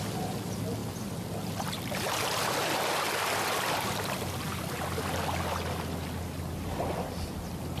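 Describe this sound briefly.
Small waves of a calm sea washing onto a sandy beach.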